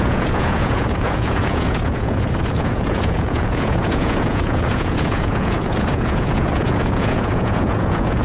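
Wind buffeting the microphone over the steady drone of a speeding river passenger launch's engine and rushing water.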